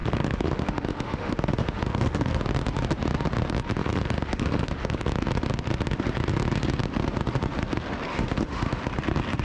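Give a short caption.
A continuous barrage of firework explosions at a Kerala temple fireworks display (vedikkettu). The blasts come so thick and fast that they merge into one dense, unbroken roll.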